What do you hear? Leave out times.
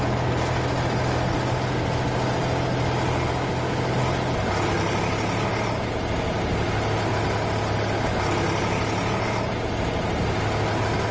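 A tractor engine running steadily at idle.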